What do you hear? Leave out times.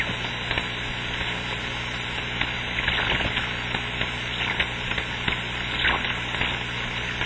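Radio receiver's audio on the 11-metre band with no station coming through: a steady hiss of band noise and static over a low hum, broken by short crackles now and then.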